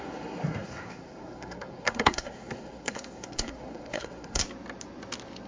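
Scattered light clicks and taps of a screwdriver working the rear corner screws of a Tektronix TCPA300 amplifier's case, with hands handling the case, irregular and starting about one and a half seconds in.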